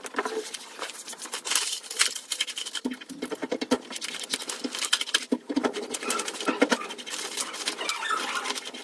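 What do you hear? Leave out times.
Self-adhesive marble-print wallpaper being peeled, pressed and smoothed onto a tabletop by hand: irregular crackling, rustling and scratching of the plastic sheet under the palms.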